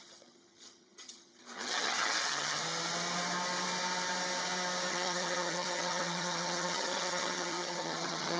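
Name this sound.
orbital sander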